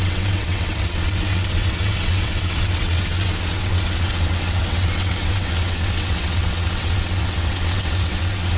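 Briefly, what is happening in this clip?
A stick-welding arc crackling and sizzling steadily as the cap pass is laid on a 16-inch steel pipe, over the steady low hum of a Miller Big Blue 600 diesel engine-driven welder running under load.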